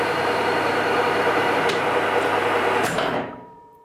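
EMCO V13 metal lathe running on a threading pass, giving a steady mechanical running noise from the spindle and gear train. About three seconds in it is switched off and winds down, fading away within a second.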